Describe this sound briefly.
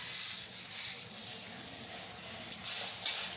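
Vegetable masala sizzling in a kadai over a gas flame: a steady hiss that swells and fades, with a couple of faint clicks.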